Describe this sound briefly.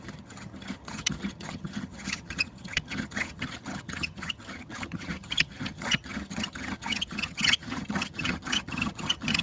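Bow drill at work: a fired-clay spindle spun back and forth by a wooden bow, grinding into a wooden fireboard in a friction-fire attempt.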